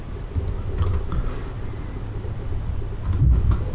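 A few faint clicks of a computer mouse and keyboard, around a second in and again late on.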